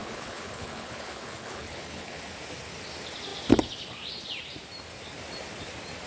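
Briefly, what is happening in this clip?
Rocks being set onto a dry-stacked stone wall.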